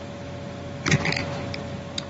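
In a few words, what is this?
clicks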